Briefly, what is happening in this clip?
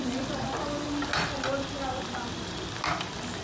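Cornflour-coated bread samosas deep-frying in hot oil in a kadhai, a steady sizzle, as a slotted spatula turns them. The spatula knocks against the pan in a few sharp clicks.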